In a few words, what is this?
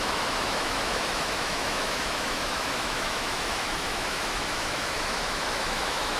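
water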